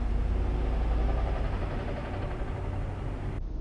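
Steady low rumble of outdoor urban background noise, strongest in the bass, which turns duller after an edit near the end.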